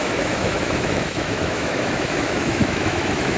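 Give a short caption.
Surf washing and breaking over shoreline rocks, with wind buffeting the microphone.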